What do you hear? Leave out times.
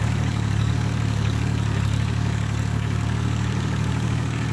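Compact farm tractor's diesel engine running steadily at low throttle while it drives with a loaded front bucket, heard close up from the seat.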